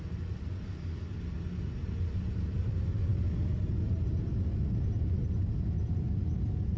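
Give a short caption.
Boeing 787-10's GEnx-1B jet engines heard through the cabin as a steady low rumble while the airliner taxis.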